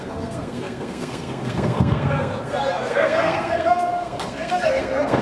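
Voices of coaches and spectators calling out in a large sports hall during an amateur boxing bout, with a few sharp thumps from the ring near the middle.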